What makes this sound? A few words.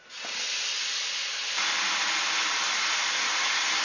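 running tap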